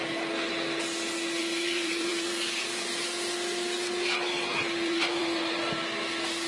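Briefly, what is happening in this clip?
Hot water carpet extraction machine's vacuum running steadily with a constant hum, and air and water hissing through the hand tool as it is drawn over the carpet.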